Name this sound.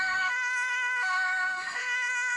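siren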